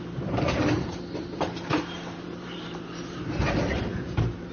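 Utensils scraping and clinking on a plate while cooked chicken is pulled apart. Two sharp clinks come close together about two seconds in and another near the end, between rustling scrapes.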